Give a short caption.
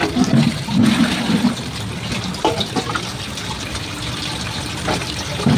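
Water running from a pipe outlet into a metal basin and bucket, a steady splashing and trickling. A few sharp knocks of pots and buckets being handled cut through it.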